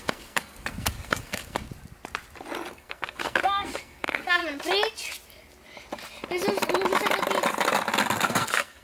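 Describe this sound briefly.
Voices talking on and off.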